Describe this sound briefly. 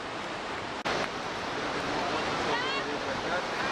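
Steady rushing noise of the waterfall and the river in the gorge below, with faint voices in the background.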